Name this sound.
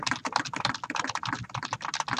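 computer keyboard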